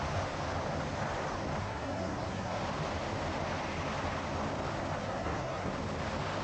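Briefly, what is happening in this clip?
Steady road and wind noise of a car driving along at speed.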